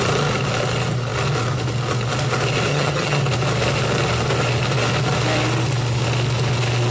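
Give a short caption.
Old countertop blender running continuously with a steady low motor hum, pureeing a thick mash of peppers, onions, cilantro and garlic.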